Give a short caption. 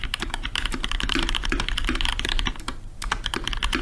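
Fast, continuous typing on a Keebwerk Mega custom mechanical keyboard with lubed, filmed Durock Creamy Purple switches, an aluminium plate and PBT keycaps: a dense run of keystroke clacks, broken by a few short pauses.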